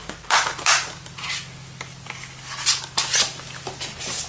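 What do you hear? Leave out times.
Hands handling a plastic 4K/Blu-ray disc case and its packaging.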